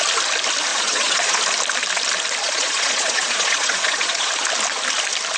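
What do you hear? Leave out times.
Steady rushing of running water, like a stream, keeping an even level with no breaks.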